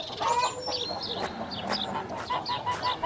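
Chickens clucking faintly, a scatter of short calls.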